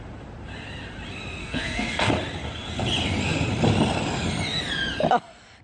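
Skateboard and kids' kick-scooter wheels rolling on a concrete path: a steady rumble with a couple of knocks as the wheels cross the slab joints, and a high, wavering squeal over it. The rolling stops abruptly near the end.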